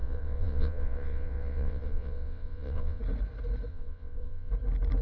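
Pickup truck driving on gravel while towing an empty flatbed trailer: a steady low rumble with a constant drone, broken by a few short knocks and rattles. The sound cuts off suddenly near the end.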